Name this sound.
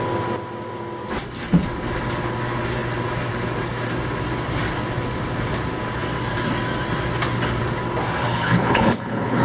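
blower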